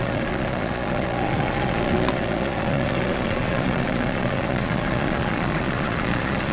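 A 155-horsepower tractor's diesel engine running steadily at low revs as it manoeuvres to line up with a five-furrow reversible plough, with one brief click about two seconds in.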